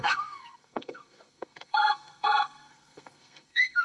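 Telephone ringing: one short ring at the start, then two short rings about one and a half seconds in, with a few faint ticks between them. Near the end come some high whimpers from a small dog.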